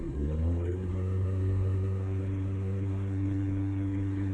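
2007 Toyota Camry's 2.4-litre four-cylinder engine revving up from idle as the accelerator is pressed. It climbs in pitch over about the first second, then holds steady at a raised speed.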